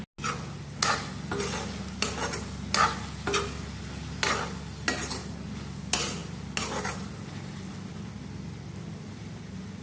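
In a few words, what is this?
stirring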